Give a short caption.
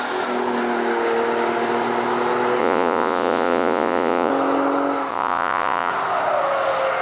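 Mercedes-Benz SLK prototype's engine accelerating hard through the gears, its pitch climbing and dropping back at each upshift.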